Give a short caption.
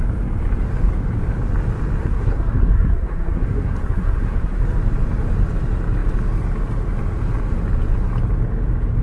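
Small motor-driven log splitter running with a steady low rumble as logs are pushed through its wedge.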